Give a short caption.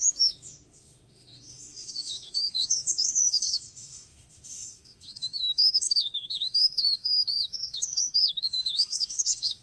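A caged blerengan (cikrak daun) singing in full voice.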